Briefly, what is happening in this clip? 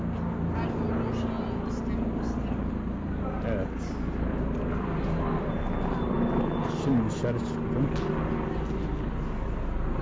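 Busy city street ambience: passers-by talking in the background over a steady rumble of road traffic.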